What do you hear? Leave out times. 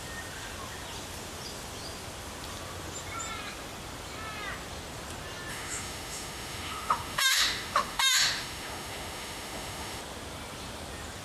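Little wattlebird giving its characteristic scratchy croak.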